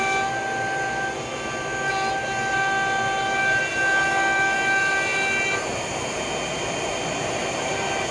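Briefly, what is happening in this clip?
CNC router machining grooves in a wood board: a steady high whine from the router spindle with cutting and dust-collection noise underneath.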